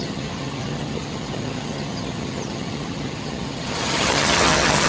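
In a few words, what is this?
weir water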